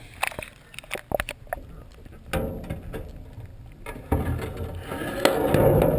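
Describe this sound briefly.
Underwater noise picked up by a GoPro through its waterproof housing, submerged in a sink of soapy dishwater.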